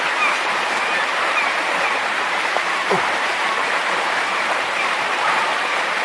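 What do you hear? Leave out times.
Steady rushing of a river.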